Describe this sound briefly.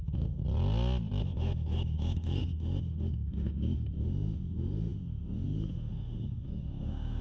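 Off-road vehicle engine running and revving while driving over rough trail, with much rattling and knocking from the bumpy ground.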